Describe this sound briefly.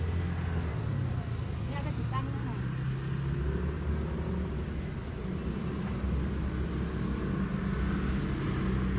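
Street traffic: the engines of passing cars and motor scooters running in a steady low rumble.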